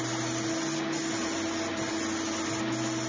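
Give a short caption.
Graco FinishPro air-assisted airless sprayer spraying lacquer through an FFLP 208 fine-finish tip: a continuous hiss of atomized spray over a steady machine hum.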